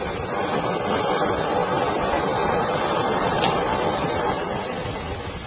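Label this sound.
fountain firework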